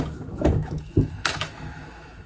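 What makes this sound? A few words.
object handling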